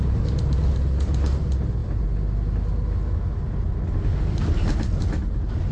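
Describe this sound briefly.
Scania N230UD double-decker bus heard from inside the passenger saloon while under way: its five-cylinder diesel engine drones steadily along with road noise, the low rumble swelling and easing as the bus pulls.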